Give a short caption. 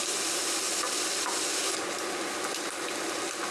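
Minced beef sizzling in a non-stick frying pan, stirred with a wooden spatula that clicks and scrapes against the pan.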